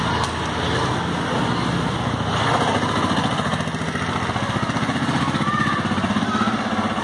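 Small motor-vehicle engine running close by, its even beat clearest in the second half, with children shouting in the background.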